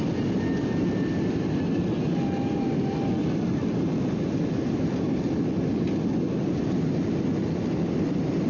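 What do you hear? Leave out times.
Jet airliner engines at takeoff power, heard from inside the cabin: a loud, steady, deep noise through the takeoff and initial climb.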